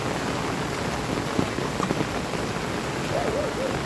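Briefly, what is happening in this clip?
Steady rain falling on the leaves and wet ground of a forest path, an even dense hiss.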